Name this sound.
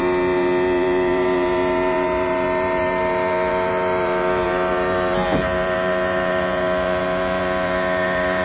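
trim pump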